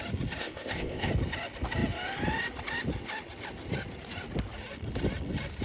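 Radio-controlled monster truck driving slowly over gritty asphalt: irregular knocks and crunching from the tyres and chassis, with a brief rising motor whine about two seconds in.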